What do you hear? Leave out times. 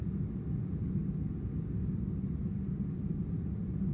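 Cabin noise of an Embraer ERJ-190 climbing out after takeoff: the steady low rumble of its GE CF34-10E turbofan engines and the rush of air past the fuselage, heard from inside the cabin beside the wing.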